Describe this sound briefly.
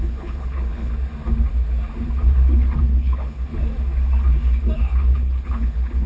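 Wind buffeting the camera microphone aboard a small boat on choppy water: a steady, gusting low rumble, with water slapping the hull and a few scattered knocks.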